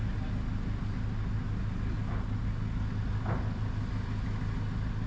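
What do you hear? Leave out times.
Vehicle engine heard from inside the cab: a steady low drone.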